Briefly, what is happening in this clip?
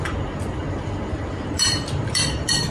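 Spoon and tableware clinking against dishes.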